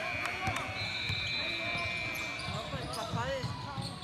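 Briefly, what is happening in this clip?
Indoor basketball game sounds: spectators and players talking and calling out over the ball bouncing on the hardwood floor, with sneakers squeaking.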